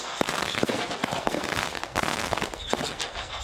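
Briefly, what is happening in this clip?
Lesli Corsac consumer firework battery firing its shots one after another, the air filled with dense crackling from the bursting crackling stars.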